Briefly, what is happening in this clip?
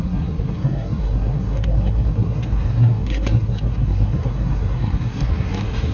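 Car engine running with a steady low hum, heard from inside the cabin while moving slowly in traffic, with a few faint clicks.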